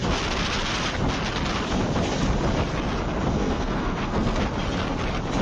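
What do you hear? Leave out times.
Wind buffeting the microphone held out of a moving train, over the steady rush and rumble of a passenger train passing close by on the next track.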